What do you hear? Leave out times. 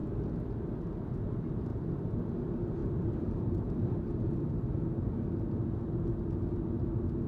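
Car road noise heard from inside the cabin while driving: a steady low rumble of tyres and engine.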